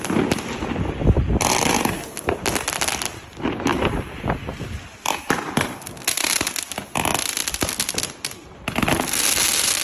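Consumer firework battery (a 'Fire Emblem' cake) firing shot after shot, with sharp bangs and bursts of crackling. The crackling is thickest about one and a half seconds in and again near the end.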